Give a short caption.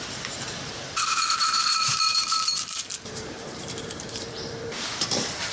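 Dry seasonings (salt, cut kombu and dried red chilli) dropped into a stainless steel mixing bowl of rice bran, clattering with a light metallic ringing from the bowl. It comes in two spells.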